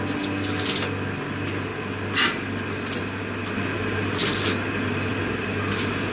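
Spatula scraping and tapping on a metal baking tray as baked pastries are lifted off and set down on a wire cooling rack: scattered light clicks and scrapes, the sharpest about two seconds in, over a steady low hum.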